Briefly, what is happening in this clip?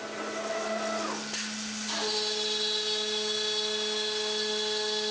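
CNC boring and routing machine at work.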